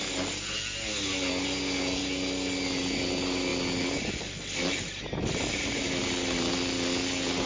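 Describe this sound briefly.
Handheld electric power tool working timber.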